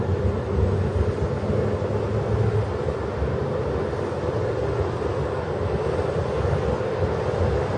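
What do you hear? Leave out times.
AgustaWestland AW139 helicopter's twin turboshaft engines and turning rotors running steadily on the ground, with a faint high turbine whine above the engine noise.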